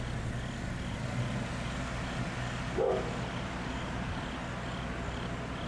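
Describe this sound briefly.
A dog barking now and then.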